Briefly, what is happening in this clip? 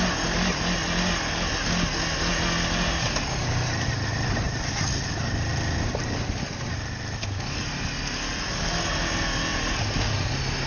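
Honda CB500X's parallel-twin engine running at low speed along a gravel trail, its pitch shifting up and down with the throttle, under a steady rushing noise.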